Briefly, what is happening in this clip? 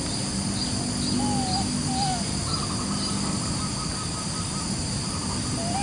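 Steady high-pitched insect chorus.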